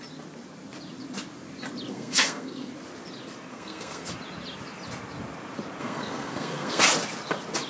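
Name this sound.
grappling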